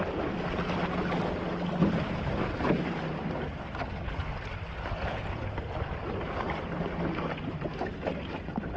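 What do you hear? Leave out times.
Paddle strokes splashing repeatedly and water rushing along the hull of a one-person outrigger canoe paddled at a steady cruise, over a constant hiss of wind and sea.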